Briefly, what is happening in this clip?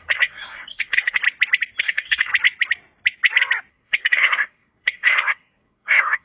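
Caged quail (batair) calling: short bursts of quick, rapidly repeated notes.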